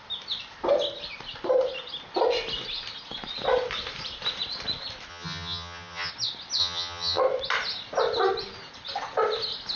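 Hen clucking in short, low calls every second or so, with a pause midway, over the continuous high peeping of her young chicks.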